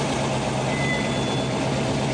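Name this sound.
car engine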